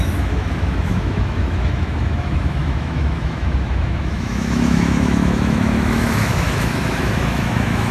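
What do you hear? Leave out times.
Street traffic on a busy city avenue: a steady rumble of cars, taxis and motorcycles driving past.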